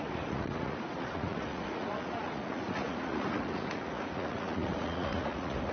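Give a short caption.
Wind buffeting the camera microphone over steady city street noise of traffic.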